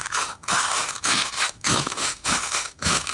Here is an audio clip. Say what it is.
Sound effects > Natural elements and explosions
Crunchy or Crushed Leaves
Made by adding dried rose petals to a bowl, and a rock to crush said rose petals Edited in Audacity: Trimmed unnecessary sections, volume normalization and noise reduction for redundant bg sounds.
crunch, crush, leaf, leaves, steps, walk